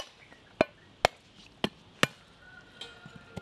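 Machete blade striking a husked coconut, six sharp knocks about two a second, cracking the shell open.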